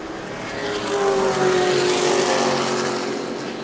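Sportsman stock car engines running at racing speed on the oval. The engine note swells about a second in, slowly falls in pitch as the cars go past, and fades near the end.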